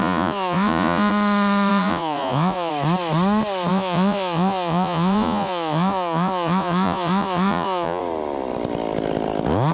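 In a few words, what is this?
chainsaw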